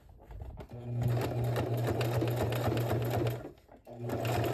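Home electric sewing machine stitching through layers of leather and lining fabric: a steady run of about two and a half seconds, a brief stop, then a shorter run near the end.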